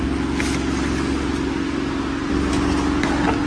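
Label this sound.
toy packaging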